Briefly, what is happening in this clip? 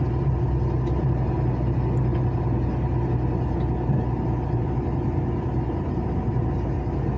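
Steady engine drone and road noise inside a moving truck's cab.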